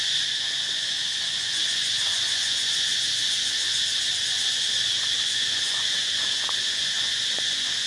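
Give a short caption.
Steady insect chorus, a constant high-pitched buzzing drone.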